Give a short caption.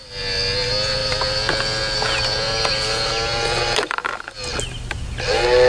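Tonka Mighty Motorized Garbage Truck's small electric motor whining as the front loader forks lift and tip a dumpster over the hopper.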